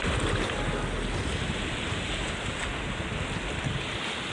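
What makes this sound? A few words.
ocean waves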